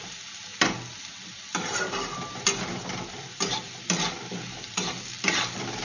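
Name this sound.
stir-frying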